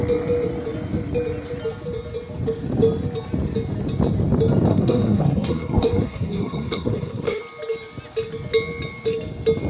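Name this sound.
camel bell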